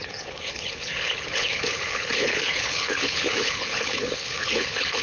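A metal spatula stirring onions, tomatoes and spices in oil in an earthenware cooking pot. A run of irregular scrapes and knocks against the clay begins about one and a half seconds in.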